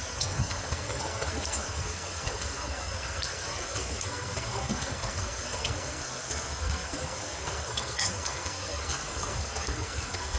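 Steady rushing background noise of a river with a fluctuating low rumble, broken by a few light clicks of a metal spoon against a bowl; the loudest is a brief rattle about seven and a half seconds in.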